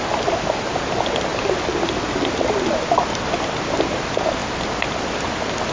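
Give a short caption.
Underwater sea sound picked up by a submerged camera: a steady hiss scattered with frequent small clicks and crackles, and short bubbling gurgles.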